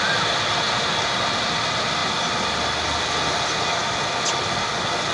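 Tubewell running: water gushes steadily out of the outlet pipe into a concrete tank, over a steady mechanical drone from the pump. A brief click sounds about four and a half seconds in.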